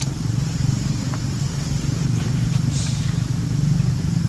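A steady low motor hum, with a brief sharp click just after the start.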